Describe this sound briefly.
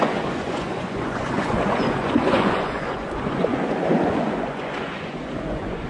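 Sea waves washing against a rocky shore in swells.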